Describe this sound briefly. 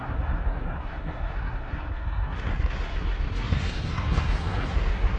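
Fire-and-pyrotechnic eruption of an artificial volcano built as a replica of Vesuvius: a steady deep rumble and hiss.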